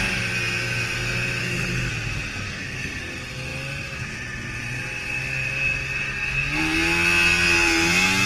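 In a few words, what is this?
snowmobile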